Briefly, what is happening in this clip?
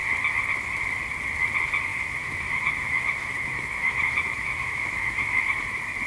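Frogs croaking in a steady, unbroken chorus of many overlapping calls, fairly high-pitched.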